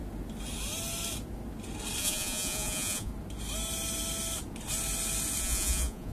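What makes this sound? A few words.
electric motor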